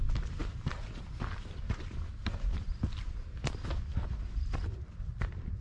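Footsteps of a hiker walking steadily along a mountain trail, about two steps a second.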